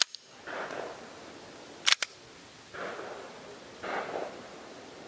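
A semi-automatic pistol's slide is worked by hand: sharp metallic clicks at the start and again about two seconds in, with handling rustle between. This is the gun being checked after a malfunction that turns out to be a squib load.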